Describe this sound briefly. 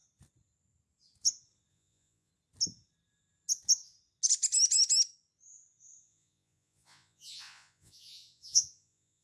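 Male olive-backed sunbird calling.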